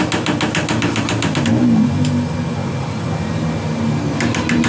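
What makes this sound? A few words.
clicking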